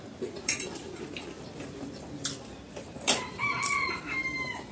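A rooster crows once, faintly, a single drawn-out crow of about a second starting some three and a half seconds in and dropping off at the end. Two sharp clicks, the louder one about a second in, the other just before the crow.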